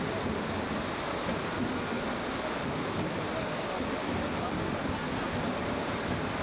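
Heavy rain from a rainstorm, falling in a steady, even hiss.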